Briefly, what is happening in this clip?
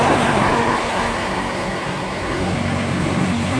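Ocean surf breaking on the shore and around rocks.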